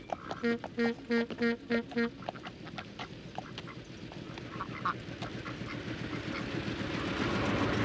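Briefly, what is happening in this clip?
Domestic ducks quacking in short repeated runs.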